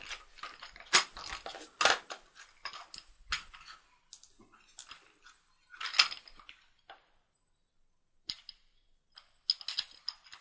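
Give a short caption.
A baby handling and knocking a plastic toy dump truck and other toys.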